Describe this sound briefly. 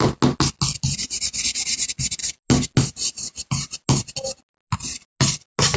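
Close-up mouth sounds of chewing a mouthful of dry cornstarch powder: rapid, squeaky, crackling crunches.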